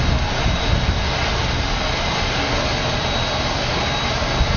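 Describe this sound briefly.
Canadian National No. 3254, a 2-8-2 Mikado steam locomotive, standing under steam and hissing with a steady roar, a faint high whine over it.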